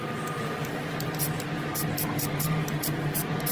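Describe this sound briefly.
Rust-Oleum primer spray can being shaken, its mixing ball rattling in a fast run of clicks over a steady low hum.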